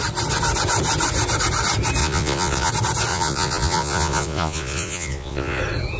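Wool dauber being rubbed back and forth over leather, applying leather dye in quick, faint scrubbing strokes that stop about four and a half seconds in.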